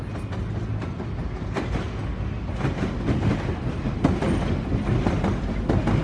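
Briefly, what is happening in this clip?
London Underground Piccadilly line 1973 Tube Stock train approaching and running under the bridge.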